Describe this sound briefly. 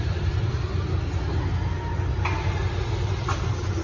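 Toyota 7FBL15 electric forklift lowering its raised mast and forks.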